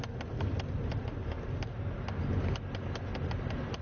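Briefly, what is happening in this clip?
Dodge Ram's 12-valve Cummins 5.9-litre inline-six turbo diesel pulling a heavy trailer load, heard from inside the cab, its engine note rising and falling.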